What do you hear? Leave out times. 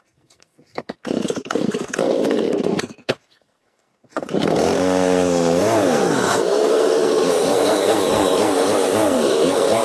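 Stihl MS170 two-stroke chainsaw being started cold: scattered noises.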